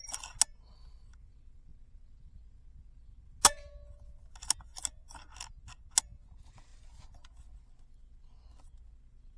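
A PCP air rifle, a DAR .22 Gen III, being shot and handled: a run of sharp clicks and knocks. The loudest is a single sharp crack about three and a half seconds in with a short ring after it, and more clicks follow about a second later. A steady low rumble lies under it all.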